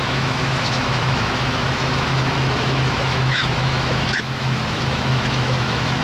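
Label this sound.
puppy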